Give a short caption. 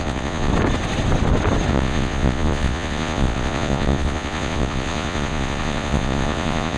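Boeing CH-47 Chinook's twin turboshaft engines and tandem rotors running steadily on the ground during warm-up, with a few brief louder swells.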